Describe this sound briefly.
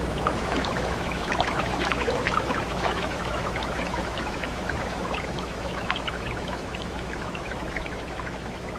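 Mountain stream running over rocks.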